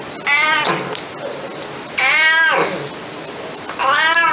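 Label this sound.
cat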